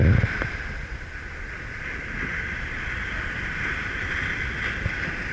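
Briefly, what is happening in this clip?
Ocean surf and wind: a steady hiss of breaking waves.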